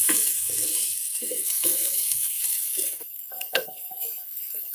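Eggs and cauliflower sizzling in hot oil in a frying pan, with a spoon knocking and scraping against the pan as it stirs. The sizzle drops away about three seconds in, leaving mostly the spoon's clicks and scrapes.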